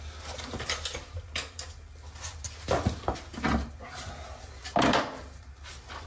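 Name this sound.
drywall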